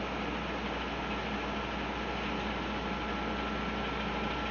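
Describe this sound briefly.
The training ship Kaiyu Maru's engines run with a steady mechanical drone as the ship moves off along the pier.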